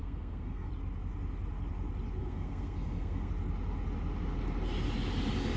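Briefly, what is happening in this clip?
EMD GL18B diesel locomotive hauling a passenger train, its engine drone growing steadily louder as it approaches and draws alongside.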